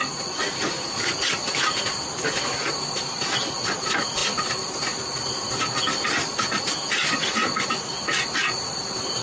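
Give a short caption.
Wet mortar being scraped and pressed into the joints of a freshly laid brick course, with irregular scraping and small knocks.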